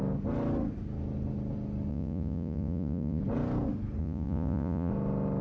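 A Jeep Grand Cherokee's 5.7-litre Hemi V8 running steadily at low cruising speed, heard from inside the cabin, with its exhaust note carrying loudly. Two short vocal sounds break in, one under half a second in and a louder one about three and a half seconds in.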